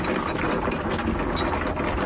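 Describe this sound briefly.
Hyundai HX220AL excavator at work, its engine running steadily under a continuous rattling clatter of riprap stone against steel as the rock is carried and placed.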